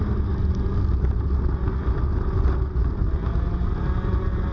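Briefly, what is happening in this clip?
Race car engine heard from inside the car at racing speed on a dirt oval.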